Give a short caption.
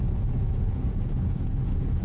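Inside the cabin of a 2008 Renault Samsung QM5 SUV on the move: a steady low rumble of engine and road noise.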